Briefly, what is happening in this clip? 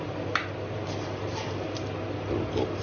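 Water at a rolling boil bubbling steadily in a stainless steel pot, with scattered clinks and knocks of metal as sliced potatoes go in.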